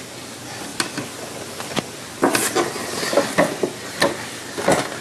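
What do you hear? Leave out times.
Wooden baby push cart knocking and clattering as a baby handles it and bumps it along a hardwood floor.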